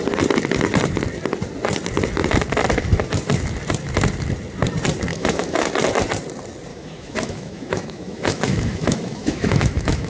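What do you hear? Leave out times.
Aerial fireworks display: shells bursting in rapid succession with booms and crackle.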